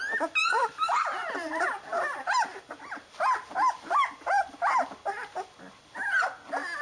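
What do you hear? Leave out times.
A litter of 13-day-old flat-coated retriever puppies whining and squeaking, many short cries overlapping one another. They come in bursts with quieter gaps between.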